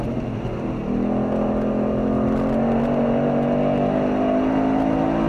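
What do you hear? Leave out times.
V8 sports car engine heard from inside the cabin at speed.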